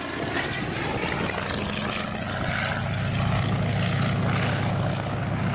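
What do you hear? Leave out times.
PT-17 Stearman biplane's engine and propeller droning through aerobatic passes.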